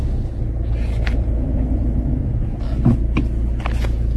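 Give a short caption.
The driver's power window of a Hyundai Avante AD running down.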